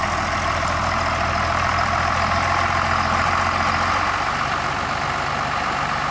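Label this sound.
tractor engine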